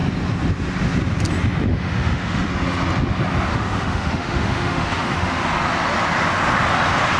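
Twin IAE V2500 turbofan engines of an Airbus A320-232 at takeoff power as the airliner rolls down the runway: a steady jet rush that gets gradually louder, most of all in the last few seconds.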